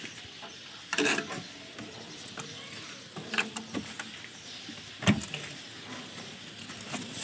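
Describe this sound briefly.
Domestic pigeons cooing in a wooden loft, low and irregular, with scattered sharp knocks.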